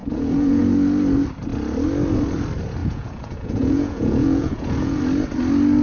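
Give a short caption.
Dirt bike engine revving up and down with the throttle while riding over rough trail.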